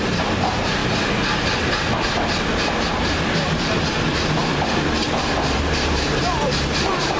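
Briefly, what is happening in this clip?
LMS Princess Coronation Class steam locomotive 46233 Duchess of Sutherland running light and slowly, tender-first, past the platform, with a steady low drone underneath and people talking on the platform.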